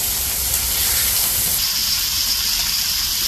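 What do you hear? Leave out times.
Bacon strips sizzling on a flat-top griddle.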